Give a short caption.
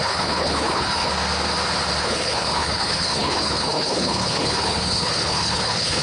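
EMD GP59 diesel locomotive leading a freight train at slow speed, its engine running with a low, pulsing rumble that grows slowly louder as the train approaches.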